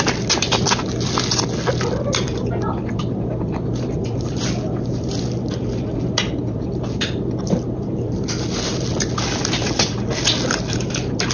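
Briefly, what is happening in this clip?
Close-miked eating of a seafood boil: irregular small clicks and crackles of food being handled, bitten and chewed, over a steady low hum.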